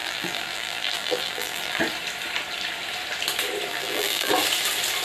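Sliced onions and green chillies sizzling in hot oil and ghee in a pot, a steady frying hiss, with a few knocks of a wooden spatula against the pot as they are stirred.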